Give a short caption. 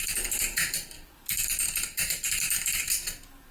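Computer keyboard being typed on in three runs of key clicks as shell commands are entered.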